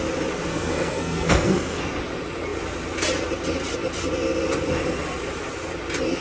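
Semi truck's diesel engine running steadily, with a sharp clunk about one and a half seconds in and a couple of fainter knocks later.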